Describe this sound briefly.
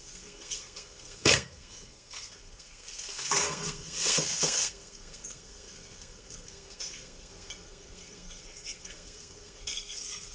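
A metal spatula clinking and scraping on a multi-well pancake pan.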